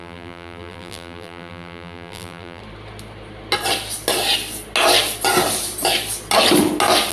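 Mustard seeds dry-roasting in a metal pan, with a few faint pops: the crackle of seeds that are roasted. From about three and a half seconds in, a metal spoon stirs and scrapes the seeds around the pan in quick strokes, about two a second.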